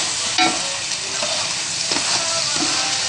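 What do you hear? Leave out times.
Crabs frying in butter in a pan with a steady sizzle while a wooden spatula stirs and turns them. Three sharp knocks against the pan, each with a brief ring.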